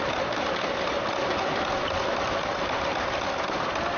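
Steady hum of an indoor tennis arena's room ambience, with scattered light taps and clicks.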